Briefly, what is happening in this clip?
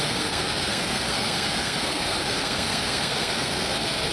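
Steady rushing of water falling over a river waterfall.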